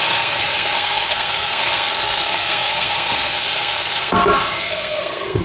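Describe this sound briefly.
Diced potatoes sizzling in hot fat in a cast iron skillet while being stirred with a wooden spatula.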